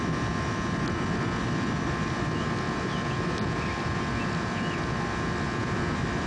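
Distant thunder rumbling on without a break through a lightning storm, under a steady faint hum. A few faint high chirps come through in the middle.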